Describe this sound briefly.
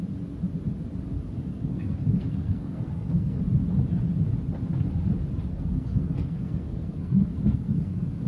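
Commuter train heard from inside the passenger coach while running: a steady low rumble from wheels and running gear, with a few sharp clacks as the wheels cross points and rail joints in the yard.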